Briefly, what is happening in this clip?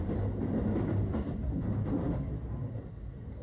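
Running sound inside an unpowered JR West 223 series 6000-subseries trailer car (SaHa 223-6199): a steady low rumble of wheels on rail, with irregular clacks as the wheels pass over the track.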